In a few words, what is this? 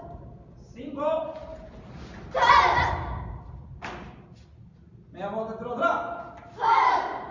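children shouting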